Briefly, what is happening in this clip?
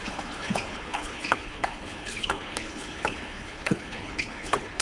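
Table tennis rally.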